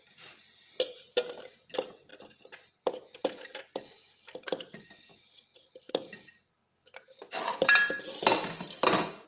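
Cutlery clinking and scraping on a ceramic plate as chopped onion, garlic and ginger are pushed off it into a plastic blender beaker: a run of irregular light clinks with a faint ring, and a louder clatter near the end.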